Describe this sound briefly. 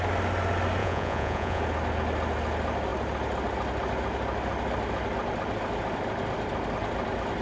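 Heavy diesel engines running: the Scania 110 Super's DS11 turbo-diesel idling close by while the wheel loader's engine works as it backs off and drives away.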